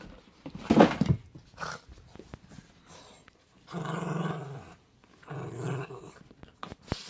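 Small mixed-breed dog growling as it mauls a stuffed toy in play. There is a loud, rough outburst about a second in, then two longer growls around the middle.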